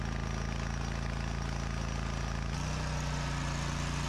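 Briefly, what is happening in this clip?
Twin-cylinder riding mower engine running steadily while being tested with one spark plug wire pulled, to find a dead cylinder.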